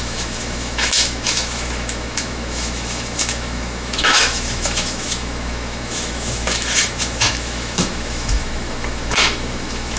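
Trading cards and their plastic holders being handled: a few short, faint clicks and snaps, the sharpest about a second in and near the end, over a steady low electrical hum.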